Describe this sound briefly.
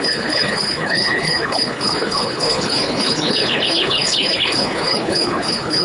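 Crickets trilling in a continuous, fast-pulsing high chirr.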